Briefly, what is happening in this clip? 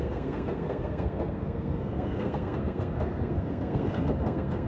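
New York City subway train arriving along an elevated platform: a steady wheel-on-rail rumble that grows louder as the cars come alongside, with clacking over the rail joints.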